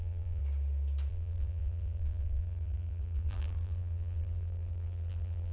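A heavy machine's engine running with a steady deep drone while a cab-over camper is being crushed: a crunch of breaking camper body a little past halfway, with smaller cracks about half a second in.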